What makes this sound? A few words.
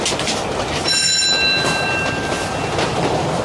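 doorbell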